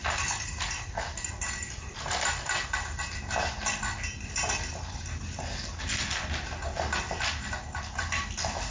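French bulldog eating fast from a stainless steel bowl: a quick, irregular run of chewing and clicking sounds against the metal.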